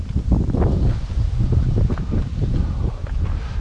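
Wind buffeting the camera's microphone: an uneven, gusty low rumble, with a few light knocks mixed in.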